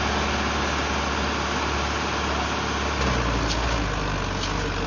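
Sonalika tractor's diesel engine running hard under heavy load as it drags a soil-laden trolley through soft sand; its note shifts about halfway through.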